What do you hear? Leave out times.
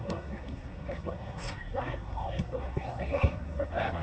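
Scattered distant shouts and chatter of soccer players and spectators, with a couple of short sharp knocks.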